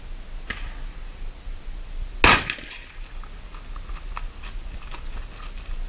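A single loud, sharp gunshot about two seconds in, followed a moment later by a fainter crack.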